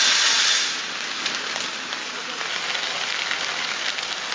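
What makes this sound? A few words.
pouring rice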